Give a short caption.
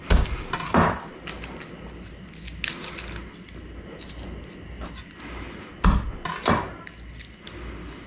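Kitchen handling sounds as garlic cloves are prepared on the counter: scattered sharp knocks, cracks and clicks.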